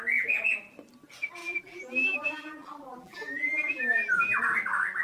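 Caged songbirds singing: three bursts of quick, varied whistled notes with short pauses between them.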